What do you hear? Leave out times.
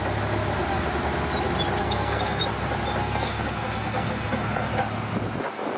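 Shantui crawler bulldozer's diesel engine running steadily under load as it pushes sand with its blade, a deep drone with a steady higher whine on top.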